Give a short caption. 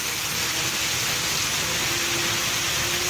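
Heavy rain pouring steadily onto a street.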